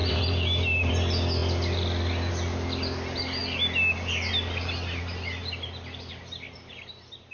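Small birds chirping and twittering over a low steady drone, the whole soundscape fading out gradually to silence.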